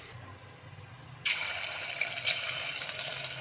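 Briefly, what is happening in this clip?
Battered chicken pieces deep-frying in hot oil in an aluminium pot: a steady sizzling hiss with small crackles.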